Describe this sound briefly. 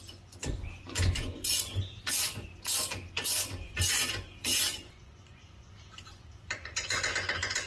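Hand ratchet wrench clicking in repeated strokes as bolts on a car's front brake are loosened.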